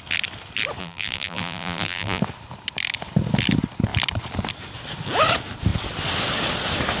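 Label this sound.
zipper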